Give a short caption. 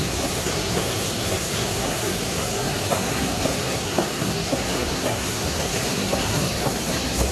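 KBA Rapida 74 sheetfed offset printing press running, a loud, steady mechanical noise with a fine, rapid clatter.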